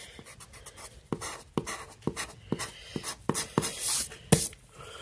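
Pencil eraser rubbing on paper to rub out a stray mark, heard as faint scratchy strokes and a series of irregular light ticks where the pencil meets the paper.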